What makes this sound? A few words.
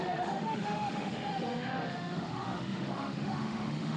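dirt bike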